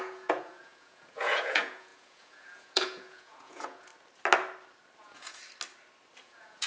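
Parts of a Henry Big Boy .44 Magnum lever-action rifle being handled on a wooden table: a series of sharp metal knocks and clinks, some with a short ring, and a brief sliding scrape about a second in.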